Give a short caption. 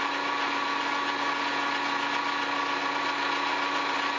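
South Bend metal lathe running steadily, its chuck spinning as a cutting tool turns down the shank of a drill bit: a constant mechanical whine made of several steady tones.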